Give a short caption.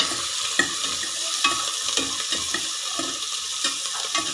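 Sliced onions frying in hot ghee in a stainless steel pressure cooker, stirred with a metal spatula that clicks and scrapes against the pot.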